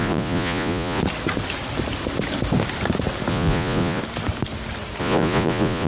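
Scattered raindrops tapping on leaves and wet ground: irregular sharp taps, a few at a time in loose clusters, over a faint steady background.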